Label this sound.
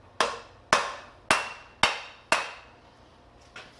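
hydraulic cylinder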